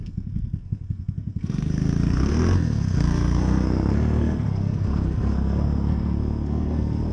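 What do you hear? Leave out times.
The Coolster mini Jeep's 125cc engine running as the Jeep drives off and around.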